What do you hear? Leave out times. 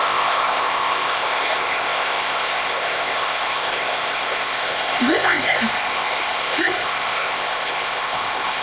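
Hand-held hair dryer with a diffuser attachment blowing steadily while drying hair.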